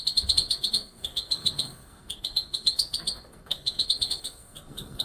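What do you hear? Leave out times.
Female goldfinch giving its repeated 'pat pat' call, used to stir a male to sing.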